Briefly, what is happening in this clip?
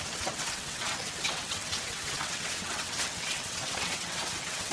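Heavy hailstorm: hail pelting down in a dense, steady hiss, with frequent sharp ticks from individual hailstones striking.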